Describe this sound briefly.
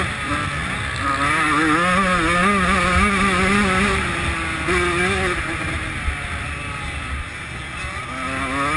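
125 cc two-stroke motocross bike engine at full race effort, its pitch rising and falling over and over as the throttle is opened and closed through the gears. Heard close up from a helmet-mounted camera.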